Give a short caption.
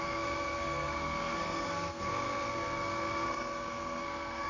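Steady whine of a workshop ram press's motor running.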